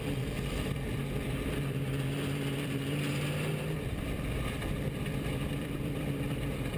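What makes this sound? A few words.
race car engine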